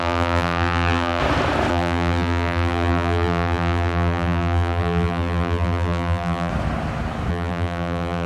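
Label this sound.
turboprop aircraft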